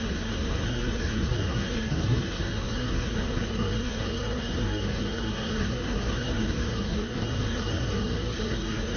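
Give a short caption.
Steady rush of air over the canopy of an ultralight sailplane in gliding flight, heard from inside the cockpit.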